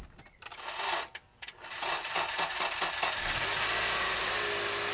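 Acura TSX's 2.4-litre i-VTEC four-cylinder engine being started: a thump and a few knocks, then cranking that catches a little over three seconds in and settles into a steady idle. This is the first start after the power steering pump and alternator were replaced.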